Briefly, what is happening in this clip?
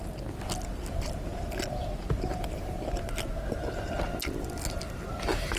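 A person eating close to the microphone: wet chewing with irregular sharp crunches, as bites of shrimp laab and fresh kradon leaves are chewed.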